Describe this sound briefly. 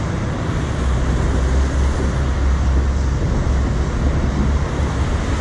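City road traffic at an intersection: passing cars and a minibus, engines and tyre noise over a heavy low rumble.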